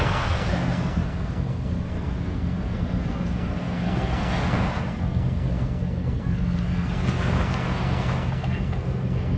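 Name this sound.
waves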